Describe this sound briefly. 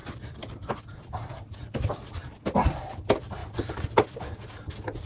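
Hands working the rubber door boot around the drum opening of an LG front-loading washer: faint, irregular rubbing and light clicks.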